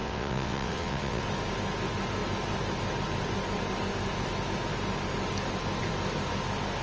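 Steady low hum with a constant hiss, unchanging throughout, with no clicks or other distinct events.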